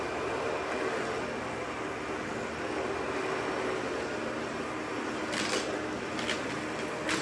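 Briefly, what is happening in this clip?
Dyson upright vacuum cleaner running steadily on bare concrete.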